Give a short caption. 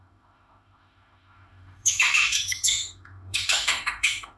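Baby monkey giving high-pitched squeaks.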